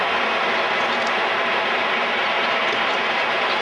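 Steady, even vehicle noise, with a couple of faint clicks about three seconds in.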